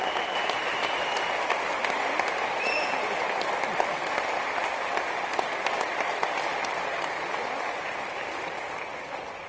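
Large audience applauding steadily, the applause fading away over the last couple of seconds.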